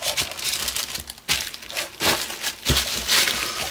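Tissue paper crinkling and rustling in a run of crackly bursts as a hand rummages through it, with a dull thump about two and a half seconds in.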